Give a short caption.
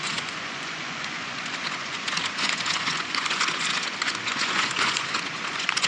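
Plastic pasta packet crinkling and dry pasta clicking and snapping as it is dropped into a pot, with many small crackles over a steady rushing hiss.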